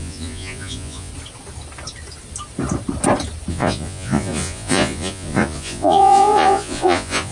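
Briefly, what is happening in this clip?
Boris Brown hen in a straw-lined nest box.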